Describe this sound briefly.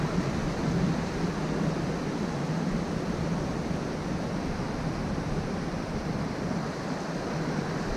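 Rushing mountain creek: water tumbling over rocks in a steady rush.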